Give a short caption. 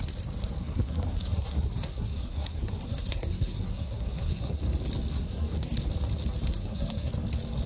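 Fire burning close up: a steady low roar with scattered sharp crackles throughout.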